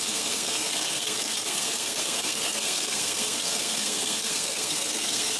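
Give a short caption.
Tap water running in a steady stream into a stainless steel sink, splashing over a board and fingers held under it.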